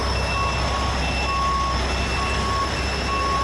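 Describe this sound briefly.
Tractor-trailer backing up.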